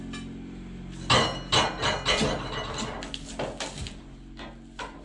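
Sharp metal clanks and knocks as a cant hook is worked against a cedar log on a Wood-Mizer LT15 sawmill to roll it, a string of strikes from about a second and a half to four seconds in. A low steady engine hum runs underneath and fades away.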